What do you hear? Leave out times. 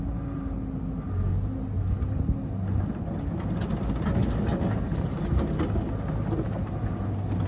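Caterpillar 314D LCR excavator's diesel engine running steadily under hydraulic work, its note shifting now and then, with scattered metal clanks as the machine moves.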